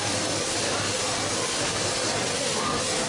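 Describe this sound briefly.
MK 60KZ sugar packaging machine running.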